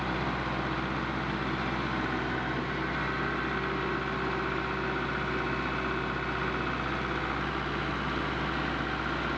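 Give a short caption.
Kubota MX5400 tractor's diesel engine running steadily at a constant speed while working.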